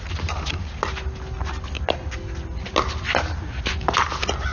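Pickleball paddles striking a plastic pickleball in a fast exchange at the net: about five sharp pops, roughly a second apart and coming quicker toward the end.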